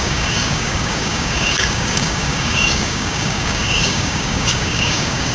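Forest outdoor ambience: a steady low hiss with faint short, high chirps from calling insects repeating about once a second. One sharp click comes about one and a half seconds in.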